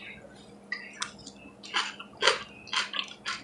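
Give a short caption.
Person chewing fried plantain with open-mouth eating noises.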